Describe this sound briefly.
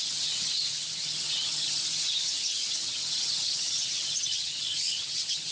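Polyurethane spray-foam gun hissing steadily as it sprays foam onto a wall, with a faint low hum beneath.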